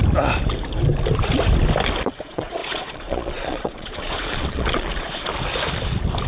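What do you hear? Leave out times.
Wind buffeting an action-camera microphone at the water's surface, with water splashing and sloshing in short irregular bursts.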